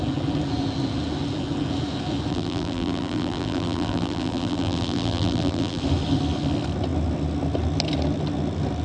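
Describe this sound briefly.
Steady wind rush and tyre hum from riding a road bike at speed, picked up by a bike-mounted action camera.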